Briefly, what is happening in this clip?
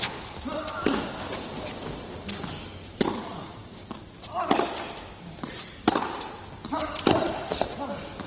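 Tennis rally on an indoor carpet court.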